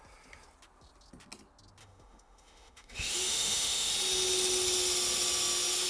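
Cordless drill boring a pocket hole through a Kreg jig into a board, running at a steady speed for about three seconds and then stopping. Light clicks and handling of the jig and board come before it.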